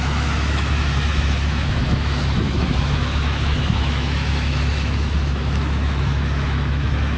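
A steady low rumble with an even hiss above it, unchanging throughout.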